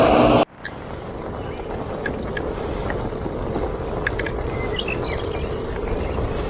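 Loud wind rush on the microphone of a moving bicycle, cutting off suddenly about half a second in. After that comes a much quieter ride with faint road noise and small birds chirping now and then.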